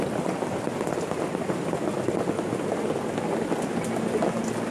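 Steady rain falling: an even hiss with many small, sharp drop ticks scattered through it.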